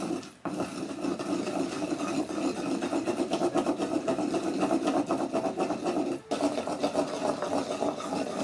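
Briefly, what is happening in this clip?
Wooden pestle grinding tofu around the ridged inside of a Japanese suribachi mortar: continuous rhythmic rubbing and scraping that pauses briefly a few times.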